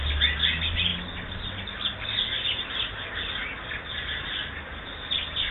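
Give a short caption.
Several wild birds chirping and calling at once, many short calls overlapping one another throughout.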